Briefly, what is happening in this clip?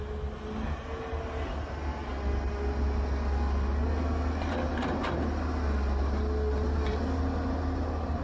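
Excavator's diesel engine running with a deep steady rumble and a whine that wavers up and down.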